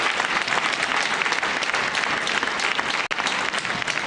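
Arena crowd applauding, a dense steady clatter of many hands clapping, with the audio dropping out for an instant about three seconds in.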